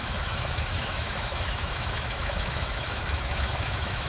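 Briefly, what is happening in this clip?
Steady trickle of water falling over a small spillway into a pond.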